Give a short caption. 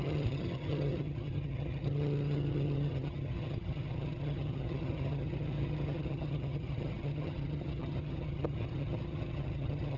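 2003 Honda TRX 90 quad's small single-cylinder four-stroke engine running under way, its pitch stepping up and down as the throttle is worked, heard from the rider's helmet camera.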